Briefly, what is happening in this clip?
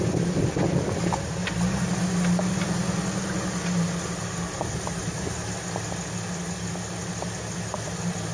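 Jeep engine running steadily on a slickrock off-road trail.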